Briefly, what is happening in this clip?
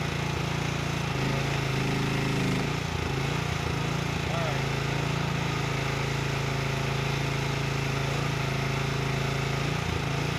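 Mini excavator engine running steadily under hydraulic load while the arm lifts a heavy black cherry log, about as much as the machine can carry without tipping.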